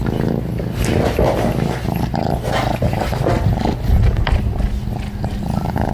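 Red point Siamese kittens purring steadily, with scattered light clicks and knocks as they nose and paw at a plastic treat puzzle feeder.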